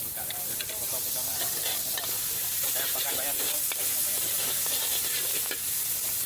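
Char kway teow noodles sizzling steadily in a wok as a metal spatula scrapes and turns them, with a few sharp clinks of the spatula striking the wok.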